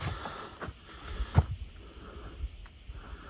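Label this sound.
breathing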